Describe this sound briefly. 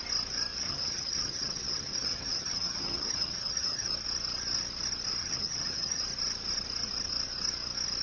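Crickets chirping in a steady chorus, a continuous finely pulsing high trill.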